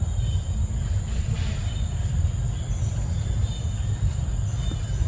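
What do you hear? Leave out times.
Steady low rumble with a thin, steady high-pitched drone above it, typical of insects.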